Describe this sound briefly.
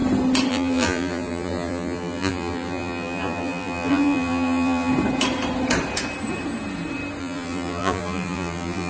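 A 2007 Polar 115 XT guillotine paper cutter running.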